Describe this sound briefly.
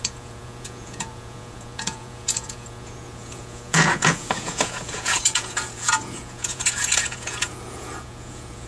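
Scattered metallic clinks and knocks of a screwdriver and small parts being handled against a Rochester 4GC carburetor's float bowl casting.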